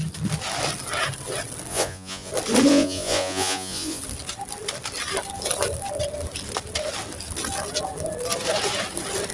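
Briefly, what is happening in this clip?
Dry sand-and-cement mix crumbled by hand and sifting down onto a pile of the same grit.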